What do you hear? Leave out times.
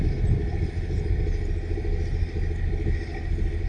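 Fishing boat's marine diesel engine running steadily as the boat moves under way, a low rumble throughout.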